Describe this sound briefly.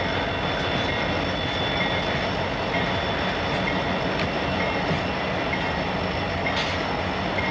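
Freight train rolling past, with the steady rumble of CN diesel-electric locomotives and the wheels of the freight cars.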